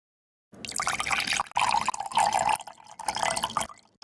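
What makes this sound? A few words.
liquid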